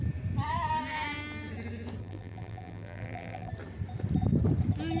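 Sheep and lambs bleating: a long, high, wavering bleat about half a second in, a shorter, weaker call around three seconds, and another high bleat starting near the end. Under them is the low shuffling of the flock moving on dirt, with a louder burst of knocks and thumps about four and a half seconds in.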